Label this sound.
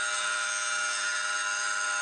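table saw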